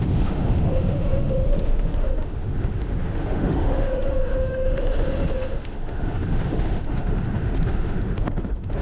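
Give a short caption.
Loud, steady wind buffeting and rumble from a mountain bike riding a downhill trail.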